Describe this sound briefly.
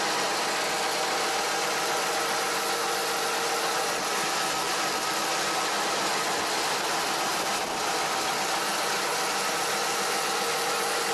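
Tractor engine running steadily under load, driving a PTO-powered Kobashi Gaia levee builder as its disc shapes the mud levee at the field edge: an even mechanical drone with a few steady held tones.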